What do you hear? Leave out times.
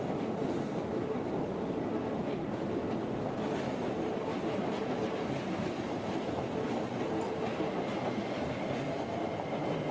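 Keikyu red electric train crossing a steel truss railway bridge.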